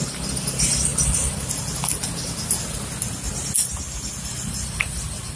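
Insects, likely crickets, chirping in a steady high-pitched band over a low rumble, with a few small clicks and one sharp click just before three and a half seconds in.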